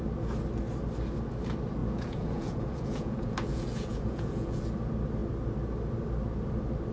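A large glossy magazine being handled, its paper rustling and crinkling in short bursts during the first five seconds, over a steady low hum.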